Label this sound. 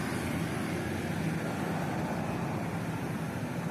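street traffic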